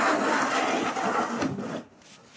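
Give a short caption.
Plastic spin mop bucket and its spinner basket being handled, rattling and rubbing in two spells with a short pause between.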